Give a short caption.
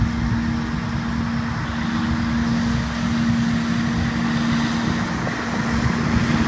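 Wind rumbling on the microphone and a constant low hum, over a steady hiss of light rain and flowing creek water.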